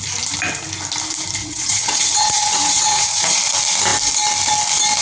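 Chopped green chillies frying in a hot-oil tempering of cumin, mustard seeds and curry leaves in a small steel pot: a steady sizzle that grows louder about two seconds in.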